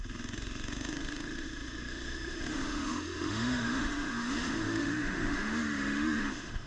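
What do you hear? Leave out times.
Motocross bike engine being ridden hard around a track: repeated bursts of throttle in which the pitch climbs.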